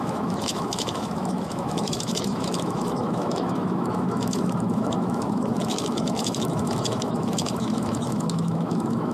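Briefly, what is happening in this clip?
Vauxhall Astra VXR's turbocharged four-cylinder heard from inside the cabin while driving at steady speed. Its note comes through a Cobra 2.5-inch de-cat front pipe and non-resonated cat-back exhaust, mixed with steady road and tyre noise.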